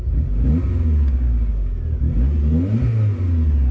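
Car engine free-revving from idle in about three short throttle blips, each rising and falling in pitch, heard from inside the cabin.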